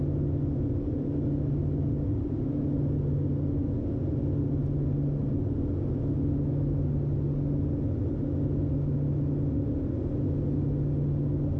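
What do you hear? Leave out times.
LET L-410's twin turboprop engines and propellers droning steadily in the cockpit during the descent.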